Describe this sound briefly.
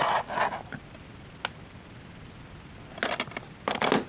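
A plastic DVD case handled on a wooden floor.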